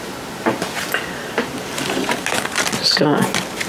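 Tarot cards being handled and slid over a cloth-covered table as a card is picked from a fanned-out deck: a scattering of soft clicks and rustles, with a brief murmur of voice about three seconds in.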